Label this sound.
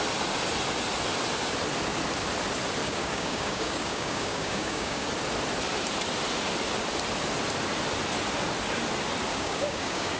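stream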